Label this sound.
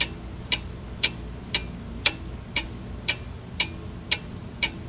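clock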